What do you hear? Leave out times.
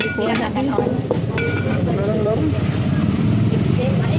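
Street noise of engines and indistinct voices.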